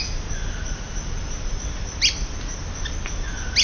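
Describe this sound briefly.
Birds calling: sharp, high chirps come in irregular runs.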